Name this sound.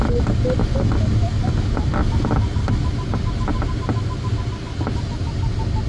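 variometer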